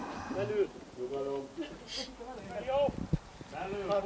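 Men's voices calling out in short, faint shouts across a football pitch, with a single sharp knock about three seconds in.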